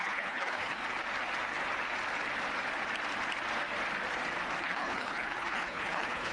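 Large congregation applauding, a dense, steady clapping.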